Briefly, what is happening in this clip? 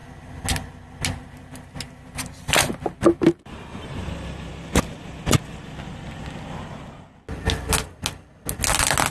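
A car tyre rolls over and crushes plastic objects. First comes a series of sharp plastic cracks and snaps.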